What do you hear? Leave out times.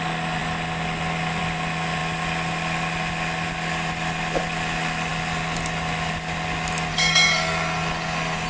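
Small boat engine running steadily at constant speed, a strong even hum as the wooden boat cruises along.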